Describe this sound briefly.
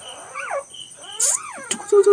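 Newborn puppy crying in thin, high squeals.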